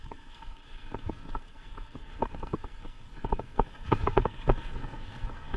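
Cyclocross bike jolting over a rough, stony dirt track: irregular sharp knocks and clatter, thickest about three and a half seconds in, over a low rumble of wind on the microphone.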